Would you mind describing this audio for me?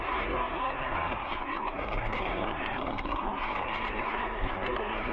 This is a combination I put together for a nuclear holocaust themed sleep video I did that mostly features the sound of a Geiger counter, radio static, and wind. I tried to pull sounds together that gave a real post-apocalyptic ambience.